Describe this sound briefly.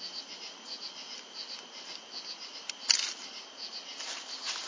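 Night chorus of crickets and other insects chirping steadily.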